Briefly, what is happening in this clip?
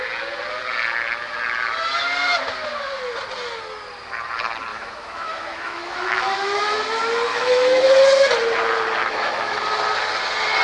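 Formula 1 car engine revving hard.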